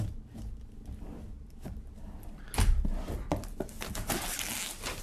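Knife slitting the plastic shrink wrap on a cardboard box, then the film rustling and crinkling as it is peeled off, with a few sharp clicks and scrapes about three seconds in.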